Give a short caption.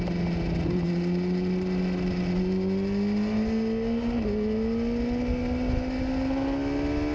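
Kawasaki ZX-10R inline-four engine heard onboard while being ridden hard around a race track. Its pitch rises and falls as the revs change, with a few sudden jumps in pitch along the way.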